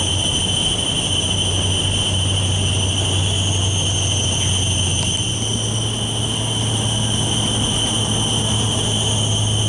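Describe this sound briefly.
Steady high-pitched insect chorus in mangrove forest, several unbroken shrill tones layered together, with a low steady hum underneath.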